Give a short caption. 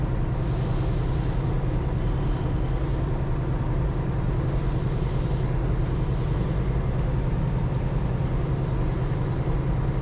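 Semi-truck driving at steady road speed: an even, unchanging low drone of engine and road noise.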